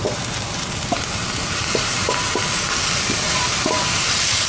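Cauliflower rice and tofu sizzling in a frying pan, with a steady hiss, while cooked salmon is scraped into it from a second pan with a wooden spatula, giving scattered clicks, knocks and brief clinks of spatula and pan.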